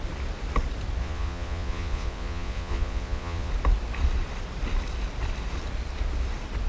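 Sea kayak paddle blade dipping and splashing into choppy seawater in separate strokes, over a steady low rumble of wind on the microphone.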